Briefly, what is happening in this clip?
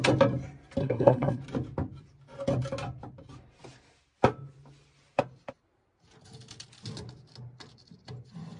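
Pressure-treated 2x6 boards being worked into a metal frame: the wood scrapes and rubs against the metal.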